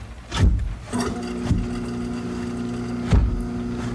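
Two heavy low thuds, with a steady hum of several held tones starting about a second in, like a machine or engine running.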